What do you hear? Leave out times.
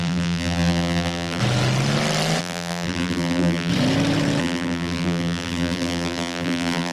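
Several demolition derby cars' engines revving hard at once, their pitches rising and falling as the cars push against each other.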